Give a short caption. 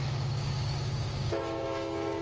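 CSX freight train's diesel locomotives approaching and passing with their engines rumbling.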